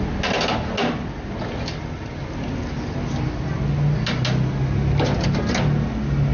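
A few short, scratchy brushing and splashing sounds as a rusty pistol part is scrubbed with a wet toothbrush and rinsed in a tray of soapy water: two sharp strokes near the start and four more between about three and a half and five and a half seconds in, over a low steady background hum.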